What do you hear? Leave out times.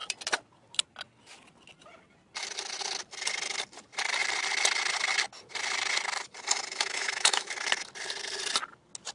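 Bow saw cutting through a wooden board by hand, a steady rasp of back-and-forth strokes with brief pauses.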